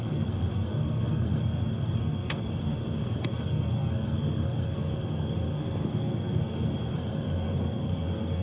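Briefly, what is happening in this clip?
Night insects chirping in an even, steady pulse with a constant high drone, over a low steady rumble.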